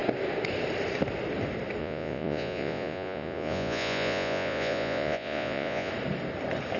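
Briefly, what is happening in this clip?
Ice hockey play heard at rink level: skate blades scraping and carving the ice in a steady rush, broken by several sharp clacks of sticks and puck.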